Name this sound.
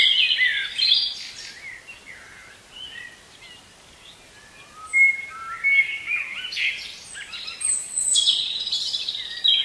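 bird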